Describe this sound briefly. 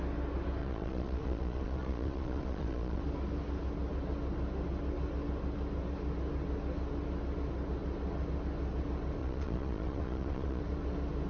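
Cummins ISL9 inline-six diesel of an Orion VII city bus running steadily, heard from inside the cabin as a constant low rumble with a steady hum.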